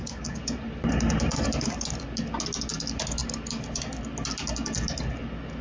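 Typing on a computer keyboard: quick runs of light keystrokes with short pauses, as a terminal command is typed.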